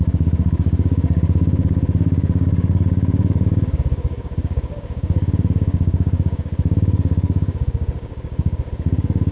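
A motorcycle engine running at low speed with a rapid, even exhaust beat. The beat drops away twice, about three and a half seconds in and again near the end, as the throttle is eased off.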